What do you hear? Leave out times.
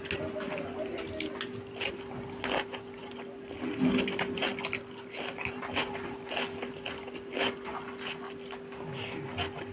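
Close-up hand-eating sounds: fingers mixing rice and egg curry on a paper plate.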